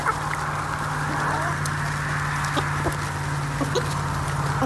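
Chickens clucking now and then, a scatter of short, faint clucks over a steady low hum.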